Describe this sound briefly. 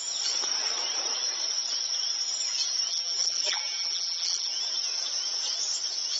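Forest insects singing a steady, high-pitched drone.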